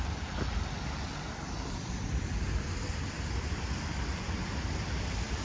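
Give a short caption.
Road traffic on a wet street.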